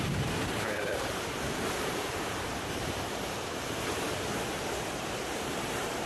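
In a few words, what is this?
wind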